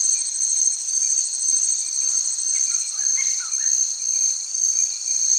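Chorus of insects, crickets or similar, trilling continuously at a high pitch with a fast, even pulse. A few faint chirps come in about halfway through.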